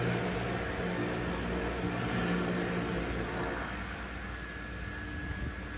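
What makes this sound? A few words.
seaplane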